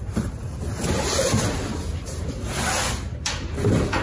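A cardboard shipping box being cut open with a knife and handled: two drawn-out scraping, rustling swells of blade and cardboard, then a couple of sharp knocks near the end.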